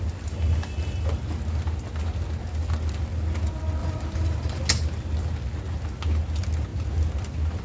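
Small clicks and taps of a screwdriver working screws on a wall-mounted electrical switch box, over a steady low rumble. One sharper click comes about five seconds in.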